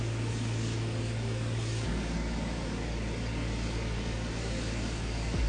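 Pre-spray wand hissing steadily as it mists cleaning solution onto carpet, over a steady machine hum that drops lower about one and a half seconds in.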